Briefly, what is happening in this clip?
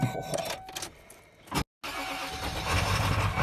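1995 Ford F-250's 7.3 L Powerstroke V8 turbo-diesel cold-starting without its block heater in freezing weather.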